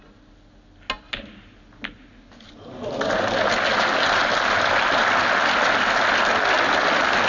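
Three sharp clicks of snooker balls, the cue ball struck and hitting other balls. Then audience applause swells from about three seconds in and keeps going.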